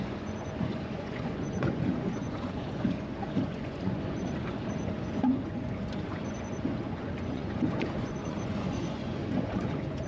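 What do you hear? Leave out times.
Water lapping and slapping against the hull of a small boat, with wind on the microphone and a faint steady hum throughout. Scattered light knocks come through now and then.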